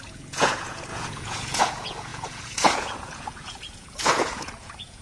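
Bamboo polo fish trap plunged down into pond water four times, about a second apart, each a sudden splash that dies away quickly, with water dripping between the strokes.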